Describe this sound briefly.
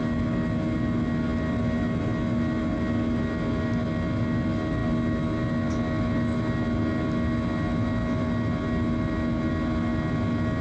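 Boeing 737-800's CFM56-7B jet engines at climb power, heard inside the cabin near the wing. The noise is steady, with several droning tones held throughout.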